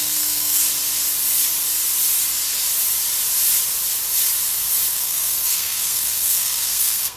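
Gravity-feed airbrush spraying paint: a steady hiss of air through the nozzle that swells and eases with each short dagger stroke, stopping about six and a half seconds in, with one brief burst just after.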